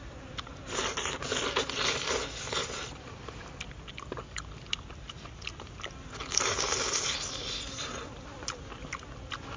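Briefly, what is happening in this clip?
Close-up mouth sounds of eating cooked fish head: chewing and crunching on the bones.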